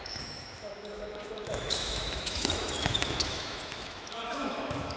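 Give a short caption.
Indoor futsal game in a reverberant sports hall: players calling out to each other, with sharp thuds of the ball being kicked and bouncing on the hall floor several times.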